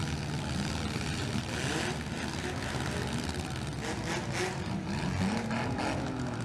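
Engines of several compact demolition-derby cars running and revving, their pitch rising and falling, with a cluster of short knocks about two-thirds of the way through.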